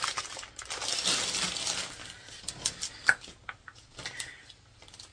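Plastic packaging crinkling and rustling faintly as hands dig through a bag of small plastic-wrapped packets, with one sharp click about three seconds in.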